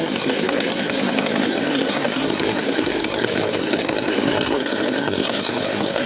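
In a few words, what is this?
chainsaw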